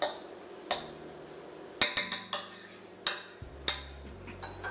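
Metal fork fluffing cooked couscous in a saucepan, scraping and clinking against the pot: a couple of single strokes, then a quick run of scrapes about halfway through.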